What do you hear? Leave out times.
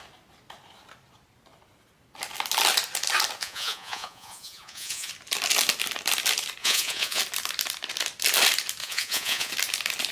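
Blind-box figure packaging being handled and opened.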